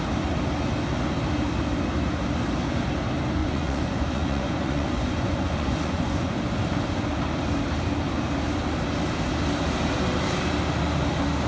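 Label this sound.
excavator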